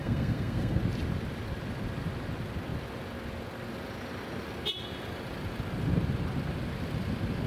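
Low, uneven vehicle rumble, with a single sharp click about four and a half seconds in.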